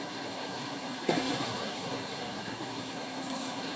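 Steady kitchen background noise, with a single sharp knock about a second in and a fainter one near the end.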